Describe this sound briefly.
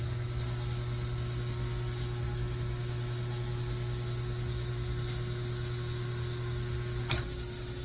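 Portable five-blade hanging mini ceiling fan running, a quiet steady motor hum with a faint whir.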